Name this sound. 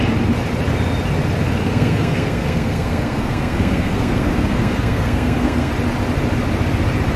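ambient noise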